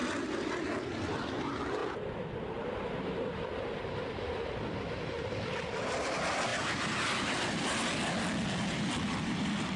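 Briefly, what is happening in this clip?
Fighter jets flying past: a continuous rushing jet-engine noise that sweeps in tone as each aircraft passes.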